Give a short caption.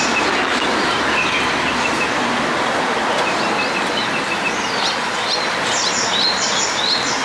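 Wild birds calling over a steady outdoor background hiss.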